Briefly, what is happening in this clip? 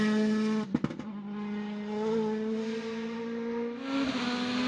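WRC Plus rally cars' turbocharged four-cylinder engines at full throttle as the cars pass one after another. The engine pitch climbs and drops sharply with each gear change.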